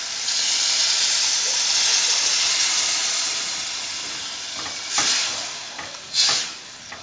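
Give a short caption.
Liver and tomato stew sizzling in a hot aluminium pot as a little water goes in.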